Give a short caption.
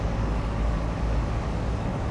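City traffic ambience.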